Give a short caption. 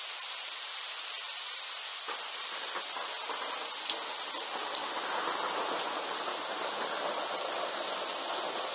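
Steady heavy rain with a long roll of thunder.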